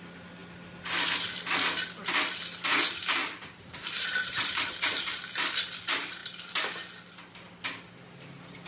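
Small metal pieces clinking and rattling again and again for several seconds, then a few fainter ticks near the end, over a steady low hum.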